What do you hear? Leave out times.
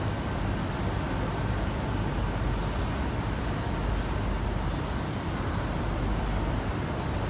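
Steady city street traffic noise: a continuous low rumble of road vehicles with no distinct events.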